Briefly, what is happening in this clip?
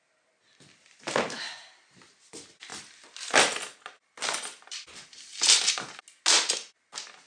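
Belongings being handled and sorted by hand.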